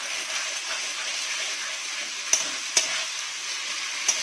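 Onion and spice masala paste sizzling as it fries in a steel wok while it is stirred with a spatula, which knocks sharply against the pan three times.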